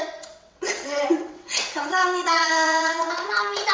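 A woman and young girls calling out together in high voices, a short call and then one long drawn-out call held at a steady pitch, with a sharp clap or two in between.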